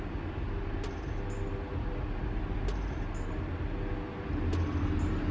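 Babyliss Pro hard-hat ionic bonnet dryer running: a steady fan noise with a deep low rumble. Faint high ticks come in pairs about every two seconds.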